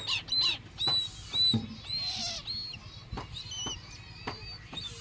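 Downy owl chicks calling as they are hand-fed: a string of short, high, arched chirps, with two hissing bursts a little after a half and two seconds in, and a few sharp clicks.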